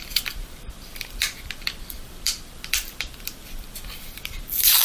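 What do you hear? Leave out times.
Fingernails picking at and peeling leftover protective plastic film off a webcam: scattered small clicks and scratches.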